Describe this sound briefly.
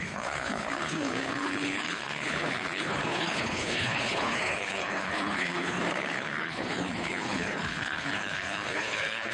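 MX2 motocross bike engines revving hard on a dirt track, the pitch climbing and dropping sharply again and again as the throttle is opened and shut through corners and jumps.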